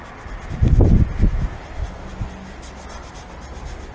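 Cloth rubbed by hand over a boat's fibreglass gel coat, working oxidation remover paste into the surface. About a second in come a few loud, low thumps.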